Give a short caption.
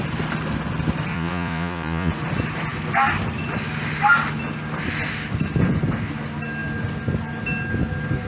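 Small steam locomotive train passing slowly, behind a motor track car: a steady low hum and rumble.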